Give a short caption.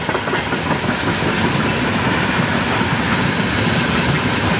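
Freight train rolling past close by, its wagon wheels clattering rapidly and steadily over the rail joints.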